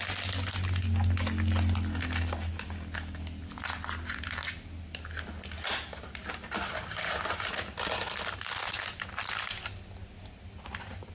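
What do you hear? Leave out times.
Foil sachets and plastic packaging of a self-heating hotpot kit crinkling and rustling as they are handled and unpacked, with a few sharp clicks along the way. A low steady hum runs underneath.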